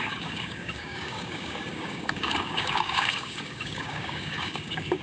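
Shallow paddy water sloshing and splashing as a person wades and scoops in it with a plastic bowl, with a few small knocks.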